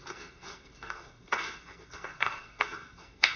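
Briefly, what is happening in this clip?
Mini pig snuffling over a wooden puzzle feeder, searching for a hidden treat, with faint, irregular sniffs and light wooden clicks as its snout pushes the pieces.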